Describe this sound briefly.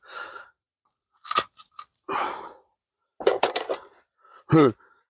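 Scattered short clicks and crunchy rustles as a hooked pike is handled and the hook worked out of its mouth.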